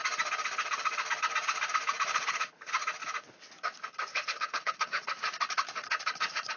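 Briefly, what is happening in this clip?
Thin flexible Japanese-style flush trim saw cutting a protruding hardwood inlay of chakte viga flush with a maple surface, across the grain.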